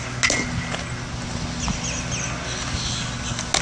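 A pitched baseball pops into the catcher's leather mitt about half a second in. Near the end a second sharp smack, slightly louder, comes as the catcher's return throw lands in the pitcher's glove.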